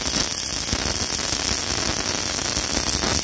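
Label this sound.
wire wheel grinder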